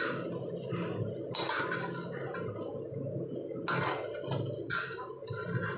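Stainless steel spoon clinking and scraping against a metal kadai as cooked bitter gourd fry is stirred and scooped: a few sharp clinks, a second or two apart, over a low steady hum.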